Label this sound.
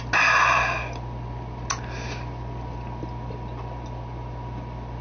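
exhale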